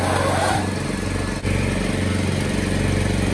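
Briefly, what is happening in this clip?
A Salsco round bale wrapper's small gas engine running steadily alongside a John Deere tractor's diesel engine at idle.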